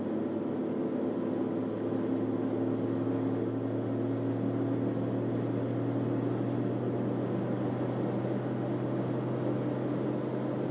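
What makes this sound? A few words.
car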